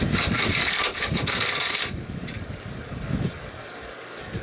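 Cordless drill-driver running in one loud burst of just under two seconds, tightening the bolt of the clamp that holds two solar panels to the rail, then cutting off sharply.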